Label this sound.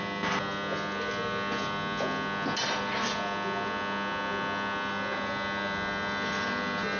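kiln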